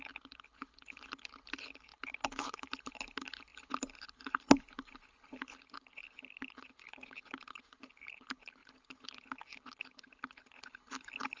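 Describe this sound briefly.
A block of ice melting in water, heard through contact microphones frozen inside it: a dense, irregular scatter of small clicks, pops and ticks as the ice cracks.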